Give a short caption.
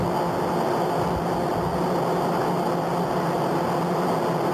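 Steady rush of wind and churning sea on an open ship's deck, with a low steady machinery hum underneath.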